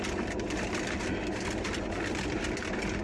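Rapid, irregular crackling and clicking from food and its paper wrapping being handled, over a steady low hum in the car cabin.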